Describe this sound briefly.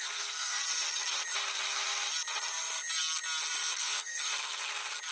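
A flat knife scraping the face of a very hard rock elm platter spinning on a wood lathe: a harsh rasping scrape full of quick clicks.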